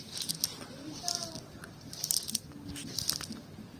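Cast net being handled on grass as fish are picked out of the mesh: short bursts of rustling and crunching, about one or two a second.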